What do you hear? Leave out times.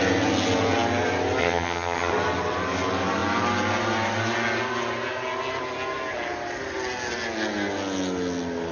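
Propeller aircraft engine droning as it flies past and turns, its pitch slowly sweeping down and up several times.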